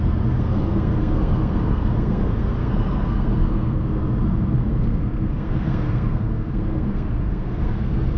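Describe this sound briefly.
Steady engine and tyre rumble of a car driving on a highway, heard from inside the cabin.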